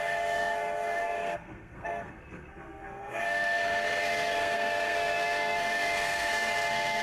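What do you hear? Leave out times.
Steam locomotive No. 11's multi-note chime whistle blowing a chord: one blast, a few short toots.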